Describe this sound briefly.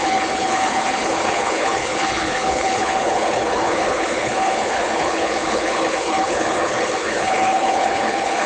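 Conair Silver Bird handheld hair dryer running on its high heat and high airflow settings: a continuous rush of air with a steady whine.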